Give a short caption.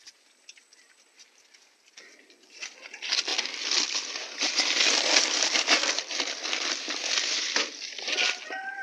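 Farm animal sounds.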